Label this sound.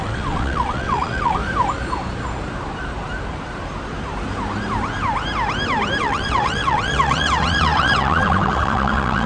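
siren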